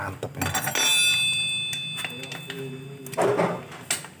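Sheet-metal chainsaw muffler parts clinking as they are handled and prodded. About a second in, one sharp metallic strike rings on with several high, bell-like tones that fade over a couple of seconds. Lighter clicks follow.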